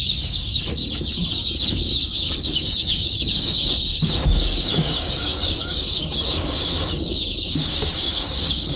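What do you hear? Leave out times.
A crowd of day-old chicks peeping nonstop, many high chirps overlapping into one continuous chatter.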